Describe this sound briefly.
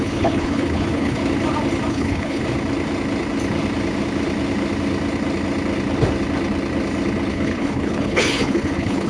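Mercedes-Benz Citaro Facelift city bus engine idling steadily.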